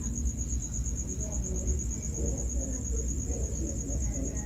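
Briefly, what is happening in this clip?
A cricket trilling: a steady, high, fast-pulsing trill that runs on without a break, over a faint low rumble.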